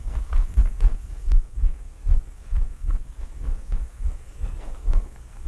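Irregular low thumps, about two or three a second, picked up through a camera strapped to a cat crouched in long grass.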